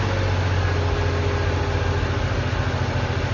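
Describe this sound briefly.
1980 Porsche 911SC's freshly rebuilt air-cooled 3.0-litre flat-six running steadily near idle on its first run after the rebuild.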